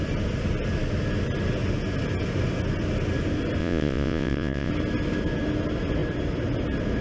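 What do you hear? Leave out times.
Loud, steady din of a cargo ship's engine room, many machines running at once, with a thin steady whine on top.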